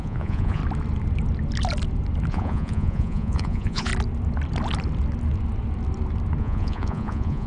molo Audace, Trieste, Italy - gentle waves
project ”silent spaces”
5 September 2013, ~21:00